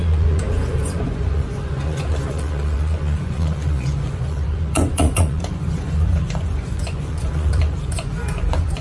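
Wire whisk beating thin maida batter in a stainless steel bowl: the wires tick and tap against the steel, with a cluster of sharper clicks about five seconds in and more toward the end. A steady low hum runs underneath.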